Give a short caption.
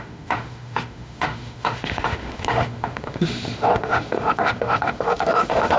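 A potato masher knocking and scraping in a cooking pot as potatoes are mashed by hand: a run of irregular sharp knocks.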